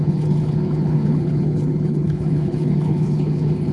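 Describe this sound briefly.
Steady, droning cabin noise inside an Airbus A320 on the ground after landing, with a constant low hum.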